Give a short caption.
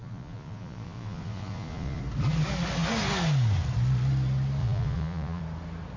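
Sport motorcycle accelerating past close by over city traffic.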